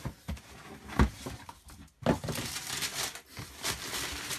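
Sneaker packaging being handled: crinkling and rustling, with a few sharp knocks, the loudest about a second in.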